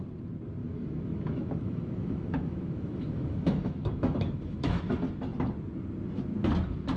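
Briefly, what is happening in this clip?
Irregular metallic knocks and clanks as a racing seat is worked through a race car's steel roll-cage tubing, over a steady low hum.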